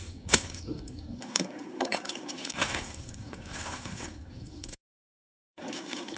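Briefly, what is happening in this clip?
Coffee beans poured from a paper bag rattle into a small metal cup, amid clinks of steel moka pot parts being handled and rustles of the bag.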